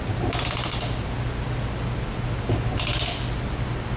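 Ratchet head of a large torque wrench clicking in two short bursts of rapid ticks as the handle is swung back between pulls, while a connecting rod nut is tightened on a crankshaft.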